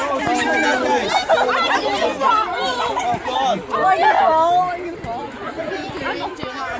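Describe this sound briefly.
A group of people chattering at once, several voices overlapping so that no words stand out.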